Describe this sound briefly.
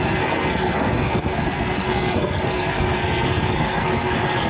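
Aircraft engines running, a steady rumble and rush.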